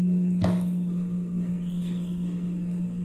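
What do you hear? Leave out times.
Steady low hum.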